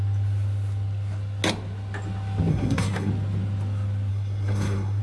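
Old traction elevator's doors opening: a sharp clunk about one and a half seconds in, then rattling and knocking as the doors are worked open, over a steady low hum.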